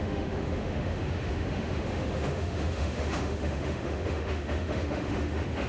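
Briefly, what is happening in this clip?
A mixed freight train of tank cars, hoppers and boxcars rolling steadily past at close range: a loud, continuous rumble of steel wheels on the rails, with a few sharp clicks as the wheels cross the rail joints.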